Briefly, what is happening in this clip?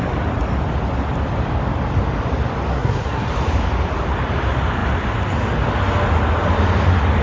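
Road traffic passing along a busy city street, a steady rumble of cars.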